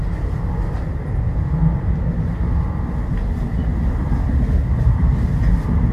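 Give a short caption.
Tobu 10030 series electric train running along the track with a steady low rumble.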